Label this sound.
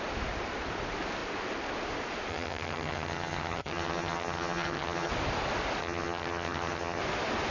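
river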